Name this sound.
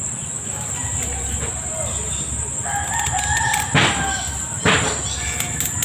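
rooster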